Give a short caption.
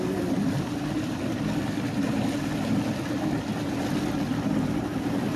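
Outboard motor of a 1989 Ranger 350V bass boat running under way.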